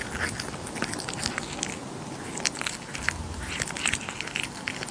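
A cat chewing and licking pieces of meat off a plate: quiet, quick irregular wet clicks of its teeth and tongue.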